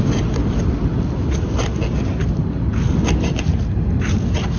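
Knife cutting a tomato on a small cutting board: scattered light taps and scrapes over a steady low rumble.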